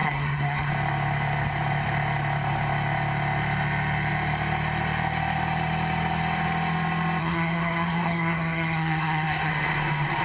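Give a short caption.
Race car engine at speed, heard from inside the cockpit: a loud, steady engine note over wind and road noise.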